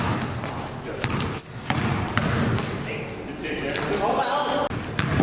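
Pickup basketball game in a gym: the ball knocking on the court at irregular intervals, sneakers squeaking on the floor, and players' voices.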